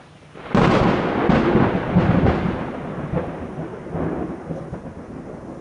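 Thunder: a sudden loud crack about half a second in, a few more cracks over the next second and a half, then a rumble that slowly fades away.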